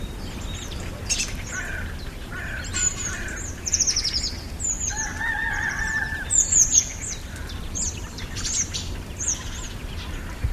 aestere/latvia, morning scape
excerpt from a quiet, transparent soundscape on a wet and cold morning. thinking of jana ...
24 September 2009